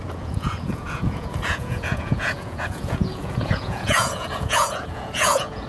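Beagle panting in quick, regular breaths, with three louder, harsher breaths a little over halfway through.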